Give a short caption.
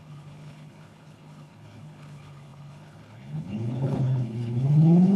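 BMW M3 V8 breathing through a Challenge X-pipe and Gintani race muffler, idling steadily.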